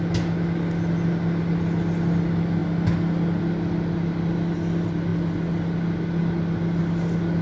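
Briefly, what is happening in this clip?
Microwave oven running with a steady hum while microwave popcorn pops inside.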